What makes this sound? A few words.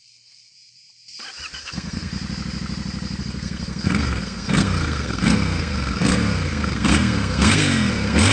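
motorcycle engine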